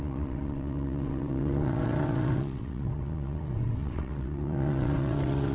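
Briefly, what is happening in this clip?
Dodge Charger Scat Pack's 392 HEMI V8 heard from inside the cabin, cruising with its catalytic converters removed (catless, not straight-piped), so the exhaust drone is loud.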